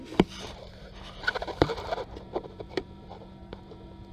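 Handling noise against a clear plastic incubator lid: rustling and a few sharp clicks and taps as fingers and the camera rub and knock on the plastic, over the steady hum of the running incubator.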